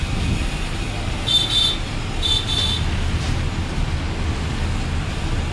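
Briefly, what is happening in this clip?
Steady low rumble of street traffic.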